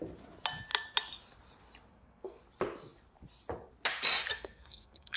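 Wire balloon whisk clinking and tapping against a ceramic bowl while whisking a dressing: a few sharp, irregular clinks, with a short scraping rush of whisking about three and a half seconds in.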